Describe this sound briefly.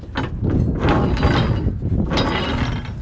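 Trolleybus current-collector pole being swung on its rope: irregular rattling and clanking of the pole and its roof mounting.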